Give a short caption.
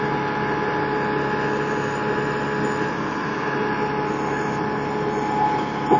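27 hp mini tracked skid steer loader with a backhoe attachment running steadily with a humming whine as it digs a trench.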